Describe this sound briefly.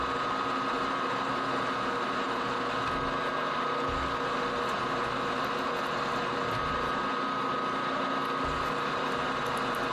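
Milling machine spindle running steadily as a twist drill bores holes in an aluminium plate.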